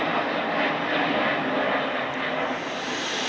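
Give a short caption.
Jet engines of a Boeing 787 climbing out after takeoff, with an engine tone that falls slowly as the aircraft passes.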